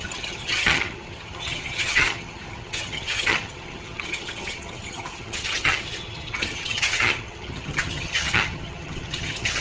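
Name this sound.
water splashing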